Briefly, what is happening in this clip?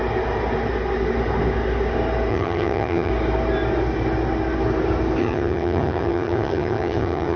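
Tobu 20070 series commuter train running through the subway, heard from inside the car: a steady rumble with motor tones held at an even pitch and a few sharp wheel clicks.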